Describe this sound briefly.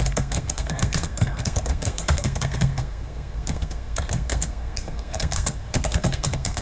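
Typing on a computer keyboard: quick, irregular runs of key clicks with a few short pauses.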